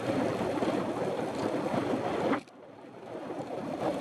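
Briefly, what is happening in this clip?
Wind rushing over the microphone of a handlebar-mounted camera on a road bike moving at speed.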